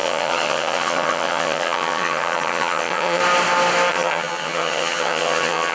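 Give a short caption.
Pitts S-1S aerobatic biplane's piston engine and propeller droning overhead.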